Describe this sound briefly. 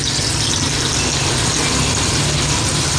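Water from a hose pouring steadily into a large pot of chicken pieces and sauce, a continuous splashing hiss over a steady low hum.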